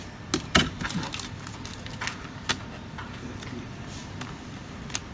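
Scattered sharp clicks and light taps from small tools and phone parts being handled during a smartphone repair, the loudest about half a second in, over steady low background noise.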